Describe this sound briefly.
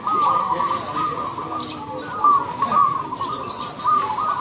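Several caged zebra doves (perkutut) cooing at once, their short rolling coos overlapping and repeating without pause.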